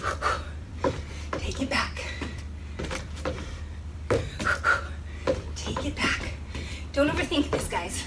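A woman working out hard, her quick breaths and her trainers shuffling and landing on a wooden deck as she throws shuffle-kicks and punches, in a run of short sharp sounds. A low steady hum lies underneath, and a brief voice sound comes near the end.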